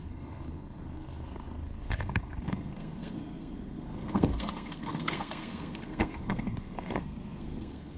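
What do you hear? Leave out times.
A steady high-pitched insect chorus runs over a low rumble from the boat.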